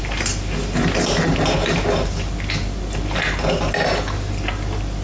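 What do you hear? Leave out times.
Knife and fork scraping and clicking on a ceramic dinner plate as a steak is cut.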